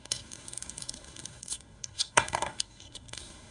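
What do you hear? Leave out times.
Snap-off utility knife blade cutting into bars of soap: a string of crisp cuts and scraping strokes.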